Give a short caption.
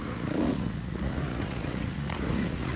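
Motocross dirt bike engine, heard from the rider's helmet, revving up and down again and again with the throttle through the track's turns and jumps, over a steady rush of wind on the microphone.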